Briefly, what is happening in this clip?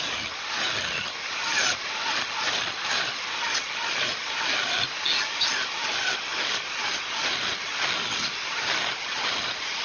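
Handheld angle grinder running and grinding away the rough waste wood from the base of a turned wooden vase: a steady high-pitched whine with a rasping, wavering grind as the disc bites into the wood.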